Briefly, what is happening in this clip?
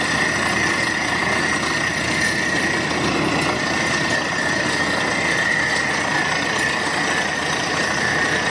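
Borewell drilling rig running under load: a loud, steady mix of engine, air and hammering noise as the drill works and compressed air blows rock dust up out of the hole.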